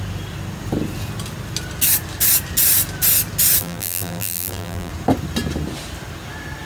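Aerosol spray-paint can giving seven short hissing bursts in quick succession, about three a second. A single sharp knock follows a little later.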